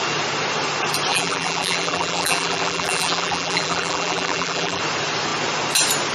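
A metal spoon and glass serving bowls clinking and knocking as they are handled: a handful of short sharp clinks spread through the stretch, over a steady background hiss.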